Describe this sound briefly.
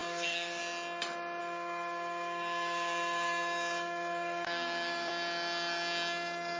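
Combination jointer-thickness planer running, boards being fed through its thicknesser: a steady machine whine over the hiss of the cutterhead shaving the wood.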